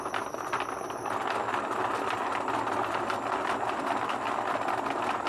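3D-printed plastic planetary gearbox and wheel driven by a brushless motor, spinning at speed: a dense mechanical clatter of many fast ticks from the printed gears meshing. It gets louder about a second in as the motor is run faster.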